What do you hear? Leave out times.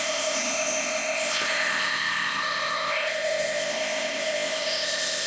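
Caramba 5.0 wet/dry vacuum sucking cleaning liquid out of a fabric car seat through its hose nozzle, which is pressed hard into the upholstery. It makes a steady whine over a rush of air.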